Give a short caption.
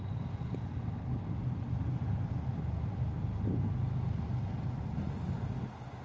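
Steady low rumble of an approaching freight train's lead GE Evolution-series diesel locomotives (an ES40DC and an ES44AH) running toward the crossing.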